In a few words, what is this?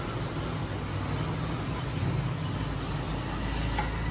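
street traffic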